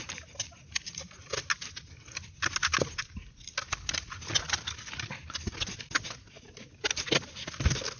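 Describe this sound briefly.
Irregular clicks, clacks and light rattles of a compact Macintosh SE/30 being taken apart by hand: cable connectors pulled, a crinkly metal shield and chassis parts handled, and a screwdriver working on the metal chassis.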